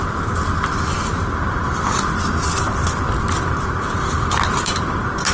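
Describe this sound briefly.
Origami paper being folded and creased by hand: scattered short crackles and rustles of the paper, a few louder ones now and then, over a steady background hiss.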